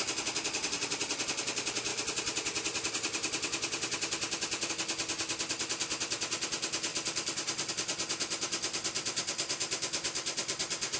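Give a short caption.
A few light metal knocks as parts are set in the shop press.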